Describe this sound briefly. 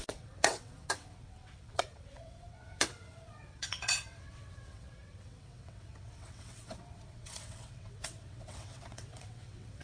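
Metal spoon stirring pumpkin and egg in a steel wok, with sharp clinks and scrapes of the spoon against the pan over a frying sizzle.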